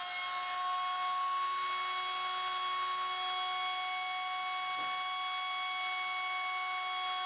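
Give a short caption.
Electric trimmer (compact router) running at full speed with a steady high whine.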